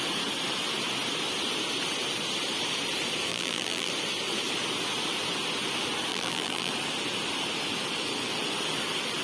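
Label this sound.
stream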